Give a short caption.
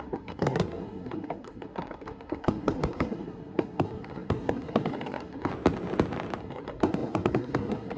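Aerial fireworks display.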